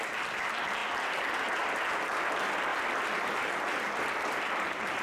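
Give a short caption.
Audience applauding: a few scattered first claps.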